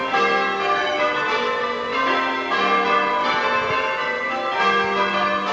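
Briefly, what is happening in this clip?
A light ring of twelve church bells, tenor about 9 cwt, change ringing maximus: rapid, evenly spaced strikes that run down in pitch from the highest bell to the heaviest, row after row.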